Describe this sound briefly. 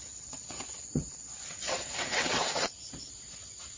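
Crickets or other insects droning steadily in a high, pulsing band.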